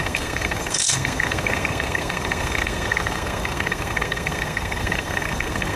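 A cloth rubbing along a carbon-fibre hockey stick shaft, wiping excess epoxy off the repair joint. There is one brief, louder swish about a second in. Under it runs a faint, steady, high-pitched rapid trill.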